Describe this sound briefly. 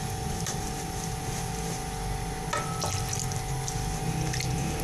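Silicone spatula stirring a thick, wet batter in a ceramic bowl, giving soft squelching.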